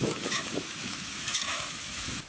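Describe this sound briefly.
Onions, ginger-garlic paste and sliced green chillies sizzling in oil on a large iron tawa.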